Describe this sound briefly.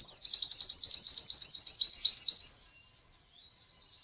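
A caged white-eye (pleci), given by the uploader as a female, singing.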